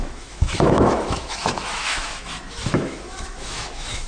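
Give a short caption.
Wooden rolling pin rolling out a round of dough on a floured wooden board: rubbing and scraping strokes with a few sharp knocks of the pin against the board.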